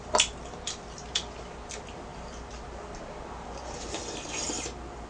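A handful of small clicks and knocks as an aluminium drink can is picked up from the table, the loudest about half a second in. Then a soft hiss about three and a half seconds in, lasting about a second, while the can is tipped up and drunk from.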